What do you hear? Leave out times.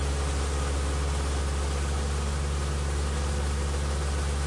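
Light aircraft piston engine and propeller running steadily, a loud constant drone.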